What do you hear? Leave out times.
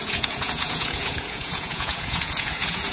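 Bicycle tyres rolling over dry fallen leaves, a continuous crackle and crunch full of small clicks.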